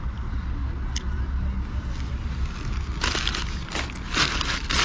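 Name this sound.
paper wrapper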